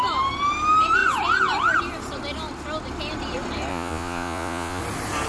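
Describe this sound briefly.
Fire truck siren.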